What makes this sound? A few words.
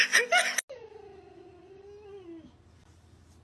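hose water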